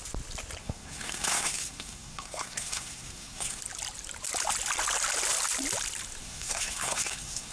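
Water splashing and sloshing as a net full of fish is emptied back into the lake, the splashing busiest and loudest for a few seconds around the middle.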